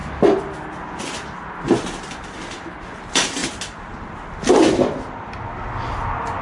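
Footsteps on a debris-strewn dirt and board floor: four sharp knocks about a second and a half apart, the last the loudest.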